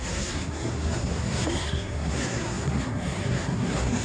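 Low, steady outdoor background rumble with no distinct events.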